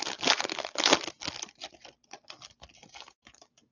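Foil baseball card pack wrapper being torn open and crinkled. The sound is densest for the first second and a half, then thins to scattered crackles that stop about three and a half seconds in.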